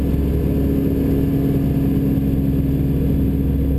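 Tecnam P92 ultralight's piston engine and propeller droning at a steady pitch, heard from inside the cockpit in flight as the aircraft banks steeply.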